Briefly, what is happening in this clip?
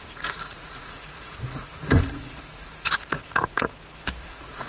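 Irregular taps and clicks close to the dashcam's microphone inside a stationary car, over a faint steady hiss.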